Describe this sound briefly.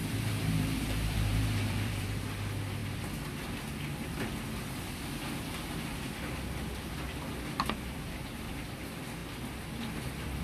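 Gas wok burner running with a steady roar while sauce cooks in the wok, with a hiss like rain.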